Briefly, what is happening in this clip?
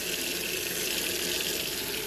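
Kitchen tap running in a steady stream into a stainless steel sink, a continuous hiss of water.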